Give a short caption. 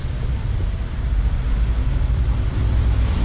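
Steady low rumble of outdoor street noise, with no distinct event standing out.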